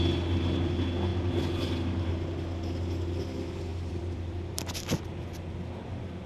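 Steady low hum of a restaurant dining room, slowly fading, with a short clink of a spoon and fork against a plate about five seconds in.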